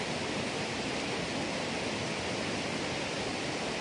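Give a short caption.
Fast-flowing water in a concrete-edged irrigation canal, rushing loudly and steadily without a break.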